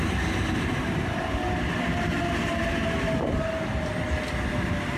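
Oscar (H set) electric train pulling into the platform. The running noise is steady, with one whine that slowly falls in pitch as the train slows.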